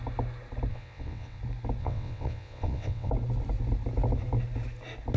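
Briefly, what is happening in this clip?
Low, uneven rumble with scattered ticks from a handlebar-mounted camera while the bicycle stands still.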